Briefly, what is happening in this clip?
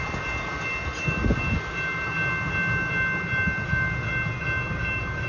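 Amtrak Pacific Surfliner train of bilevel Superliner cars pulling away.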